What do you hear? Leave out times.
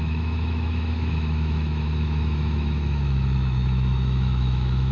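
Kubota tractor's diesel engine running as it tills a flooded, muddy paddy, the engine note rising and falling repeatedly as the load changes, and growing louder as the tractor comes closer.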